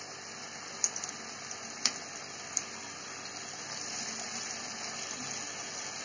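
Vegetable oil sizzling steadily in a frying pan around flour-coated zucchini strips, growing a little louder in the second half. A few sharp clicks come from the fork and spoon turning the strips against the pan.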